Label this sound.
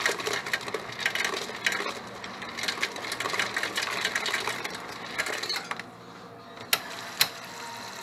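handled objects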